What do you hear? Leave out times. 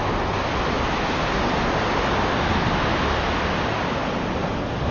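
Ocean surf breaking and whitewater washing over the sand close by, a steady rush that swells and eases as the waves come in, with wind buffeting the microphone.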